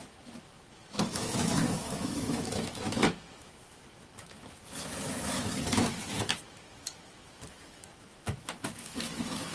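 Packing tape on a cardboard box being slit and pulled away from the seam in three tearing, scraping bursts of about two seconds each, with a few sharp clicks in between.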